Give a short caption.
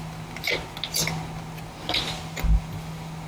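A tarot deck being hand-shuffled.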